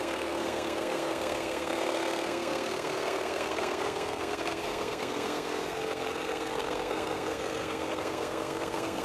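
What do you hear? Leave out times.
Racing go-kart engine heard from onboard, running at high revs.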